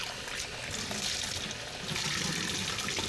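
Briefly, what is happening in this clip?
Kitchen faucet running into a plastic bowl of salmon eggs in a stainless steel sink, the water splashing and spilling as the bowl is tilted and turned.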